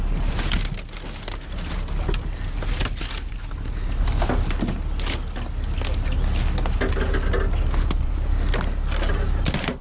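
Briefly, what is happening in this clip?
Dry branches and brush crackling, snapping and rustling as they are pulled and broken away by hand, with many sharp cracks throughout. A steady low hum runs underneath.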